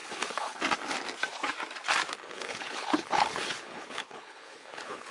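Skis and boots crunching and creaking through deep snow, with a run of irregular crackles and knocks that is loudest in the middle.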